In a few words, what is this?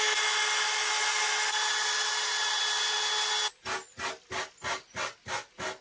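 trim router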